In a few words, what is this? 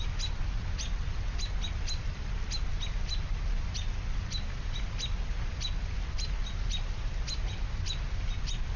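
bird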